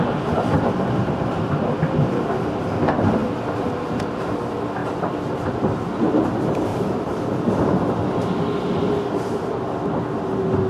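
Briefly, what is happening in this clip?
211 series electric multiple unit running at speed, heard from inside the car: a steady rumble of wheels on rail with scattered sharp knocks.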